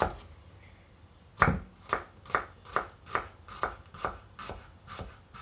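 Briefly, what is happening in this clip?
Knife chopping onion on a wooden cutting board.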